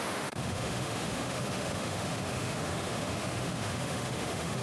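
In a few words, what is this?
river rapids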